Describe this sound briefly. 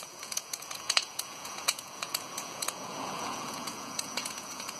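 Large bonfire of branches burning, the wood crackling and popping with many sharp snaps.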